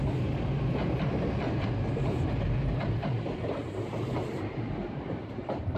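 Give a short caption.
Kintetsu 22000 series ACE limited-express electric train approaching and passing close by, its wheels clattering in a steady run of clicks over the rail joints under a low hum.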